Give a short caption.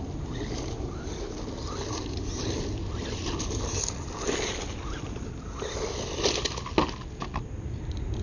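Exceed RC Magnet 1/16-scale electric truck, driven by an RC380 brushed motor, running over bare dirt, twigs and roots.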